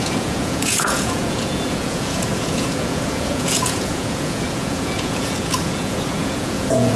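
A few faint, scattered scrapes and clicks of a plastic drinking straw scooping raw glutinous rice from a bowl and pressing it into the holes of a lotus root, with one louder click about a second in.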